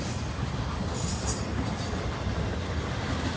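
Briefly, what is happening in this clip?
Double-stack intermodal freight cars rolling past close by, a steady low rumble of steel wheels on rail.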